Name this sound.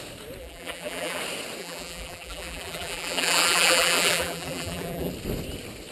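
wind noise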